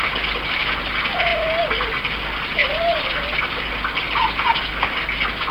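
Red fox giving faint whines: two wavering calls that rise and fall, about a second apart, then a few short higher squeaks, over a quiet background hiss.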